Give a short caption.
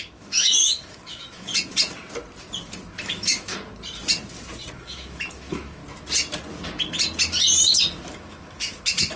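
Small aviary finches, siskins among them, giving short bursts of quick, warbling twitters and chirps, about ten bursts spread across the stretch. Wing flutters and sharp clicks come between the calls.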